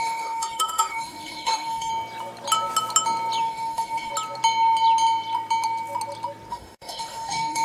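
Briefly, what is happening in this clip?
Bells on grazing livestock clanking and ringing irregularly, with many overlapping clinks.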